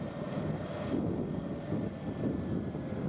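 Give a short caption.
Vintage tractor engines running steadily as the tractors work past pulling ploughs.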